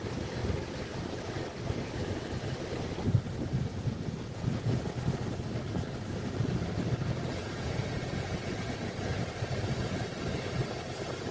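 A car's engine and tyre noise heard from inside the cabin, a low, steady drone.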